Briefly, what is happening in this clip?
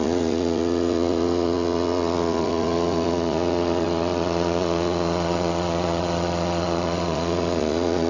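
Single-engine propeller plane's engine and propeller running steadily under climb power after takeoff, heard from inside the cabin as an even, many-toned drone.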